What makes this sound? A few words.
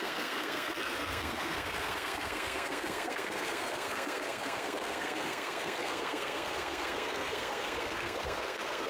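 stream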